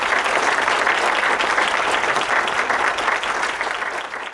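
Audience applauding, many hands clapping steadily; it cuts off suddenly at the end.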